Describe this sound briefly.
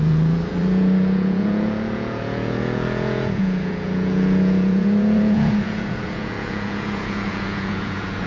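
Car engine accelerating hard, its pitch climbing.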